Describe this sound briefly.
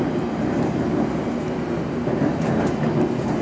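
Interior of a London Underground S7 Stock train under way: a steady loud rumble of wheels on rails with a low hum running through it, and scattered clicks over rail joints.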